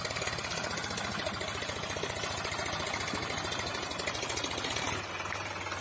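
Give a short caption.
Solis Yanmar 4WD tractor's diesel engine running steadily in low fourth gear with a three-bottom MB reversible plough hitched.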